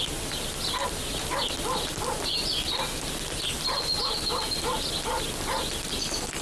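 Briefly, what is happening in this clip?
Outdoor ambience of birdsong: many short, high chirps and trills, over a run of short, evenly spaced lower notes that goes on through most of it.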